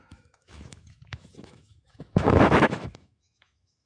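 Handling and movement noises with light knocks and rustles while a knife is being fetched, then one loud scraping noise lasting under a second about two and a half seconds in.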